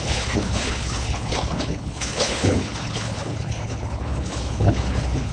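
Wooden wupeng boat being rowed across open water: a short knock or splash from the oar about every two seconds, over a steady low rumble of wind on the microphone.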